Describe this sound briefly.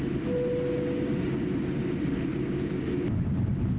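Cabin noise of a Boeing 787-8 with GEnx-1B jet engines, heard from a window seat over the wing: a steady rumble with a constant hum.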